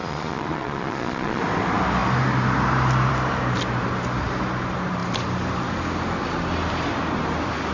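Honda F510 5-horsepower tiller engine running steadily with a low hum. It swells slightly about one and a half to two and a half seconds in, then settles.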